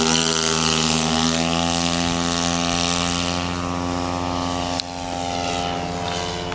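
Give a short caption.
ESM T-28 Trojan radio-controlled scale model plane's engine and propeller droning in flight, growing louder as it approaches.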